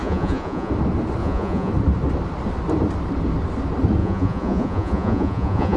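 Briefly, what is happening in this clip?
Interior of a Nishitetsu limited express train running on the Tenjin Ōmuta Line: a steady low rumble with scattered clicks and knocks.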